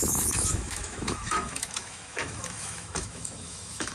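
Wind buffeting the microphone, with clicks and clunks of a motorhome's entry door being opened and stepped through. The wind rumble dies away about two seconds in, leaving a few knocks in the quieter cabin.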